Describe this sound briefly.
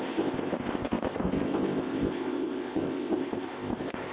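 Strong wind buffeting the microphone.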